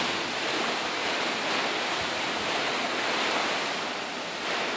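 Heavy rainstorm downpour: a steady, even hiss of rain pouring down, with no breaks.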